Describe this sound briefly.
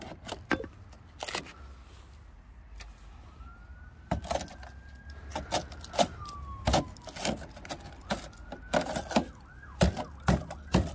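Claw hammer striking a Talbot Express campervan's rotten steel sill, repeated blows knocking through rust-weakened metal.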